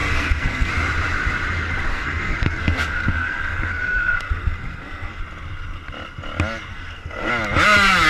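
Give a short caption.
KTM 85 SX's 85 cc single-cylinder two-stroke engine under hard riding, its pitch climbing and dropping again and again as it revs out in bursts and eases off between them.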